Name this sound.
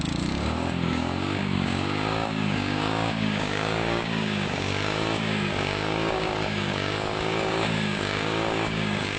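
scooter engine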